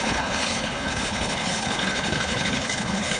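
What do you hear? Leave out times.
Airbus AS365 Dauphin helicopter lifting off and climbing overhead: loud, steady rotor chop under the high whine of its twin turbine engines and Fenestron ducted tail fan.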